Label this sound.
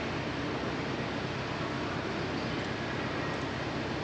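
hand tools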